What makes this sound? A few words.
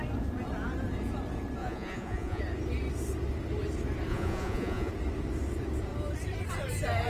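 bus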